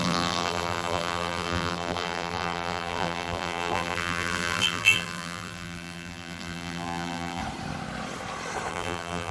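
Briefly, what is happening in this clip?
Wind and road noise from a moving bicycle.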